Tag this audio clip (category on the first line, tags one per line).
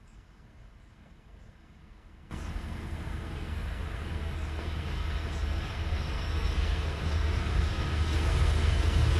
Sound effects > Other
railway
train
trains